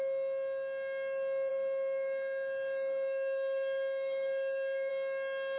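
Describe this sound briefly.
American Signal T-128 outdoor warning siren sounding a steady, unbroken tone for its monthly test. The loudness swells and dips as the rotating horn sweeps past and away.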